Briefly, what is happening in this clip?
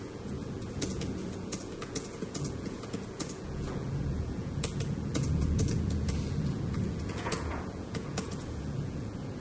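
Typing on a keyboard: irregular runs of quick keystrokes.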